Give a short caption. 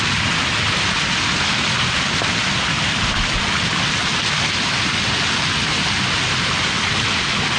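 Shallow stream water running steadily over rocks and stones, an even rushing hiss with no breaks.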